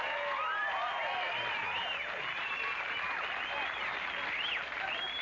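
Studio audience applauding steadily, with high whoops rising and falling over the clapping.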